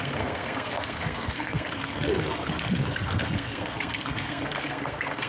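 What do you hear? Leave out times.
Steady rush of running water in a shallow concrete channel.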